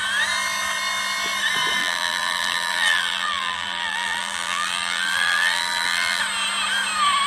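Radio-controlled scale hydraulic excavator's motor and hydraulic pump whining, the pitch sliding up and down over and over as the boom and bucket work under changing load, over a steady low hum.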